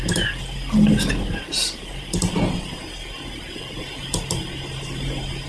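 A few faint computer mouse clicks, roughly two seconds apart, over near-silent room tone with a low steady hum.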